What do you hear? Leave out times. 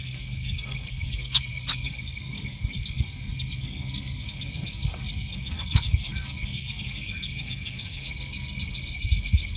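Steady chorus of insects calling, with a low steady hum underneath and a few sharp clicks.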